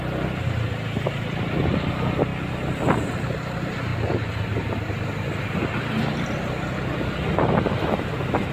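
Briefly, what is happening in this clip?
Motorbike engine running steadily at low speed, with wind noise on the microphone.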